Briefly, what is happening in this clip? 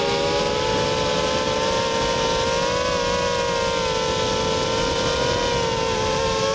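FPV racing quadcopter's electric motors and propellers whining steadily in low flight.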